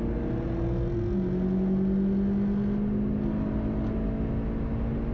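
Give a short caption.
VW Golf 7.5 GTI TCR's turbocharged 2.0-litre four-cylinder engine heard from inside the car, revving up hard under acceleration and dropping back as it lifts off for corners.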